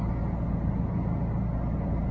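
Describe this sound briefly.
Car engine idling, heard from inside the cabin of the stationary car: a steady low hum.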